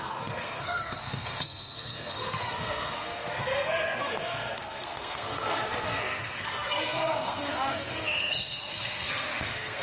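Basketball game in a gymnasium: a ball bouncing on the hardwood court, short high sneaker squeaks, and the voices of spectators and players calling out throughout.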